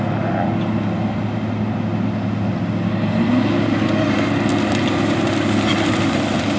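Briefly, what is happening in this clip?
Case IH Steiger four-wheel-drive tractor's FPT 12.9-litre engine running steadily under load while it pulls a vertical tillage tool across the field.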